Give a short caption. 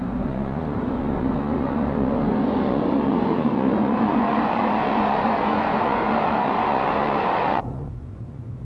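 Diesel trains passing at speed: a loud, steady rush of engine and wheel noise.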